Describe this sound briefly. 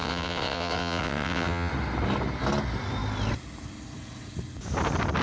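An off-road vehicle's engine runs hard under load during a strap tow out of deep mud.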